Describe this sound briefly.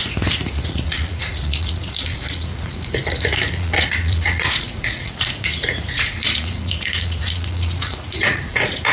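Two kittens eating cooked rice from a steel plate: faint, wet chewing and licking made of many small clicks.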